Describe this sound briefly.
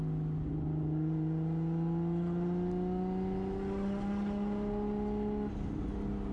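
Single-turbo 2JZ straight-six of a 1995 Toyota Soarer driving through the R154 manual gearbox, heard from inside the car.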